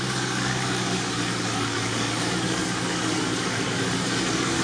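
Off-road 4x4's engine running steadily at low speed, heard from inside the cab while driving slowly through mud, with constant road and cab noise underneath.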